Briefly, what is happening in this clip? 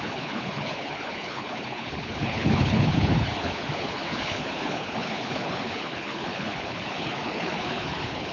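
Small waves washing over and around rocks on a rocky shore.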